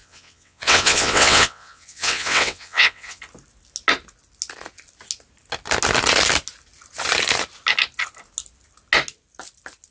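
A deck of tarot cards being shuffled by hand: several papery rustling bursts of the cards sliding and riffling, each lasting up to about a second, with small sharp clicks and taps of cards between them.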